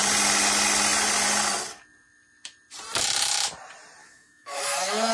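Electric motors of a 1:16 scale RC Cat 320 excavator running in spells as the arm and grapple move: a steady motor whine for about two seconds, a pause with a single click, a short loud buzz about three seconds in, then the motors running again near the end with a pitch that bends up and down.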